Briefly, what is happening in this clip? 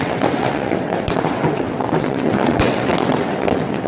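Many fireworks and firecrackers going off across a city at once: a dense, continuous run of bangs, pops and crackles, some near and some distant, with no pause.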